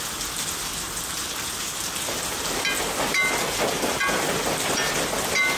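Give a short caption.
Steady rain hiss.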